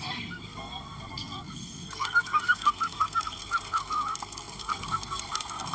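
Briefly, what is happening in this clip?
A flock of young eiders calling.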